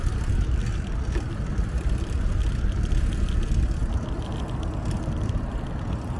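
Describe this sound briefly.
Steady low rumble of road traffic passing, heard from a moving bicycle.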